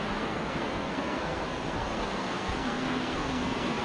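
Ocean surf and wind making a steady rushing noise.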